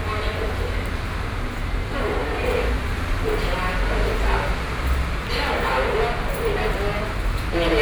Zuoying Station, Kaohsiung City - Walking in the station
Walking in the station, Hot weather, Traffic Sound, Take the elevator, Entering the station hall, Toward the station platform
Zuoying District, Kaohsiung City, Taiwan, 15 May, ~13:00